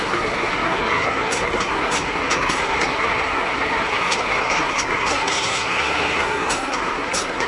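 Diesel locomotive running steadily at a standstill, with a scatter of short, sharp metallic clinks from work at the coupling between the locomotive and a railway car during shunting.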